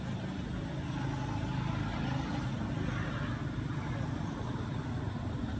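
A steady low rumble of outdoor background noise, with no distinct calls or knocks standing out.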